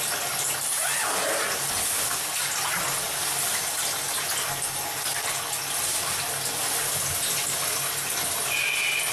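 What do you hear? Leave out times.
A steady rush of bath water.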